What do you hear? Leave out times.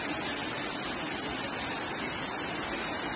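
Waterfall: water pouring over rock ledges and a stepped cascade, a steady, even rush of falling water.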